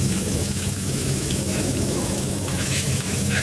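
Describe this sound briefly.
Salmon fillets sizzling as they fry in oil on a hot cast-iron grill pan, a steady loud hiss throughout.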